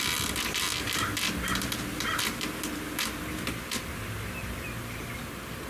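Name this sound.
rifle handling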